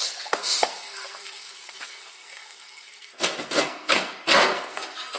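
A hand-pump fluid extractor (Liquivac) pumped a few strokes, then a steady hiss as the last coolant is drawn out of the engine through its hose. From about three and a half seconds in come loud knocks and scrapes as the snowmobile's exhaust pipe is worked loose and lifted off the engine.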